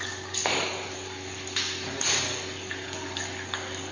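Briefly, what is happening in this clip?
Steady hum of a gas burner on a high flame under a frying pan on a commercial range.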